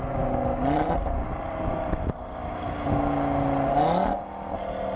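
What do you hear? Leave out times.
Audi RS3's turbocharged five-cylinder exhaust recorded close to the tailpipes while the car accelerates hard, the note rising through the revs and dropping sharply at each of several gear changes. Several of the shifts carry a short sharp crack.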